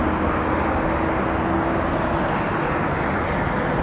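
Jet airliner's engines on final approach, heard across the airfield: a steady rumble with a faint low hum that rises slightly in pitch as the aircraft nears.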